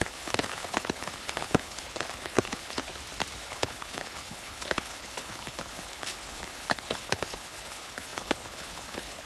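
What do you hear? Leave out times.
Heavy rain falling on an umbrella: a steady hiss with many irregular sharp taps of drops striking the canopy.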